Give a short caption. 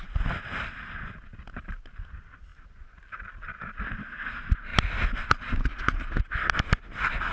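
Footsteps crunching on dry grass and a dirt trail, many irregular steps, over a low rumble of wind and handling noise on a GoPro's microphone.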